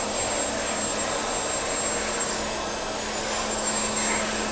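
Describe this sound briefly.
HiClean HC50B walk-behind floor scrubber-dryer running steadily as it is pushed along, its brush and suction motors giving a continuous hum with a faint high whine. One sharp knock comes late on.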